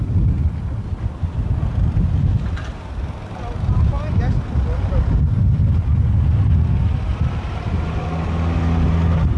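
Morris Minor Traveller's four-cylinder engine running slowly as the car drives past close by, its steady low note strongest in the last two seconds, with wind rumbling on the microphone and voices in the background.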